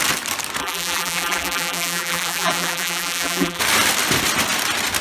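Thin plastic packing bag crinkling loudly as it is crumpled and pulled out of a cardboard box, in repeated rustling surges.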